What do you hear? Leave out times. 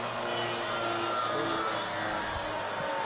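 Radio-controlled model car running on a dynamometer: a high motor whine that slowly falls in pitch.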